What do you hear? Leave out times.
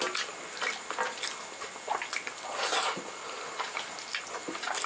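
Close-up eating sounds of rice and curry eaten by hand: chewing with many short mouth clicks and smacks, and a few longer, louder sounds spread through. Fingers gather food from a brass plate between mouthfuls.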